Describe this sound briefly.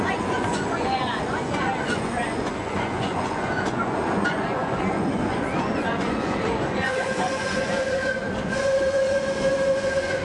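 Narrow-gauge steam train running along, heard from an open-sided passenger coach: a continuous rumble and rattle of the cars on the track.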